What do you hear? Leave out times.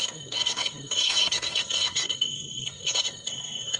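CNC machine's stepper motors whining in high tones as the axes move a laser head over a board.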